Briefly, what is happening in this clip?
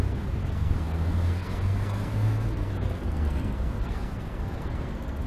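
Steady outdoor city rumble of motor engines.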